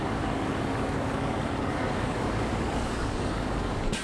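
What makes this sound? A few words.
bulldozer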